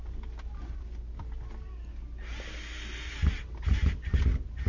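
Cordless drill-driver running for about a second in the middle, driving in a screw that holds the dishwasher's circulation motor to the sump, followed by a string of loud knocks and bumps.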